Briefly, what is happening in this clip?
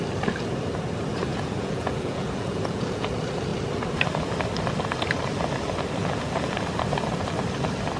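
Batter-coated bread pakoras deep-frying in a small aluminium pot of hot oil: a steady sizzle with scattered small crackles.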